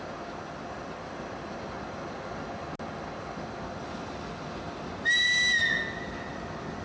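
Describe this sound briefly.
2TE116 twin-section diesel locomotive running steadily as it moves slowly along.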